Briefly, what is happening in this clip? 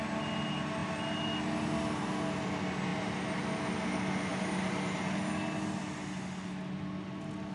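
Diesel engines of a self-propelled forage harvester and a tractor hauling a silage trailer running steadily.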